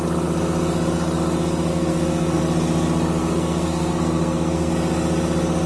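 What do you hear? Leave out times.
John Deere 1025R sub-compact tractor's three-cylinder diesel engine running at a steady working speed, its flail mower turning as it chops through dry corn stalks.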